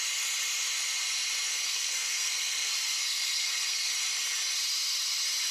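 Hose-fed Goss gas torch burning with a steady hiss as its flame heats a rusted, seized pulley nut.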